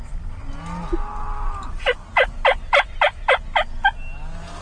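Wild turkey yelping: a softer drawn-out note about a second in, then a loud run of about eight sharp yelps, each dropping in pitch, roughly three a second.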